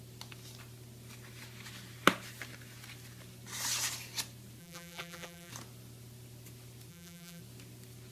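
Hands handling a tri-fold wallet and a plastic bar on a tabletop: a sharp click about two seconds in, a short rustle about three and a half seconds in, and scattered light taps, over a faint steady hum.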